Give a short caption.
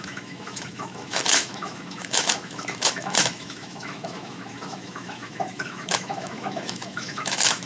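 Plastic 3x3 speed cube being turned by hand: its layers clack in separate turns and quick flurries.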